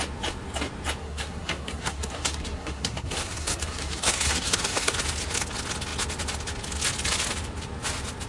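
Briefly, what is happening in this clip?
Plastic bags and food packaging crinkling, with light clicks and taps as vegetables and containers are handled, over a steady low hum.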